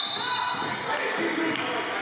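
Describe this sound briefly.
Youth basketball game in a gymnasium: a basketball bouncing on the hardwood floor amid children's and spectators' voices echoing in the hall.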